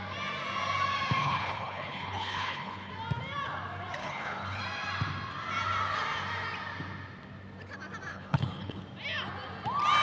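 Volleyball being struck during a rally, sharp slaps of the ball about four times, the loudest near the end. Throughout there is high-pitched shouting and cheering from the girls' teams.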